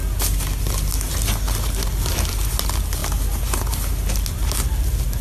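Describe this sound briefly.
A deck of tarot cards being picked up and handled.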